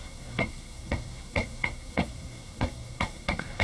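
Chalk tapping and clicking against a chalkboard while writing: about a dozen faint, sharp clicks at irregular intervals.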